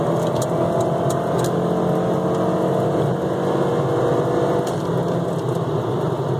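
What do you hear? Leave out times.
Turbocharged 2.3-litre five-cylinder engine of a 1995 Volvo 850 T-5R at wide-open throttle, heard from inside the cabin, pulling the car from about 55 to over 70 mph with a slowly rising pitch. It is under-boosting, which the owner suspects is caused by a broken or leaking bypass (blow-off) valve.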